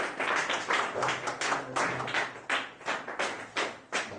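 A group of people clapping in a steady, even rhythm, about four claps a second.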